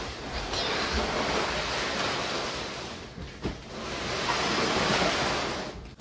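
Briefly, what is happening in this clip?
A large cardboard TV box sliding and scraping across a hardwood floor as it is pushed, in three long pushes with brief pauses between them.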